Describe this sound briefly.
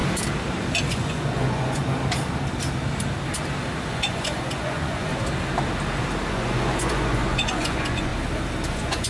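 Busy market street ambience: motor vehicle engines running steadily, with background voices and scattered sharp clicks and clatter.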